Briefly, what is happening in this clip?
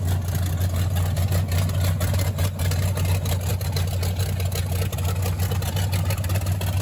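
The 1937 Dodge hot rod truck's engine idling steadily on its freshly refreshed Quadrajet carburetor.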